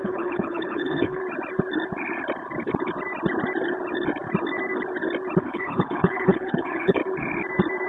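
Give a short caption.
Creality Ender 3D printer running: a steady mechanical whir from its stepper motors and fans, with frequent small irregular clicks.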